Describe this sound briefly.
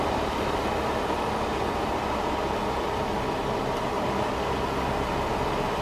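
Steady road and engine noise of a car on the move.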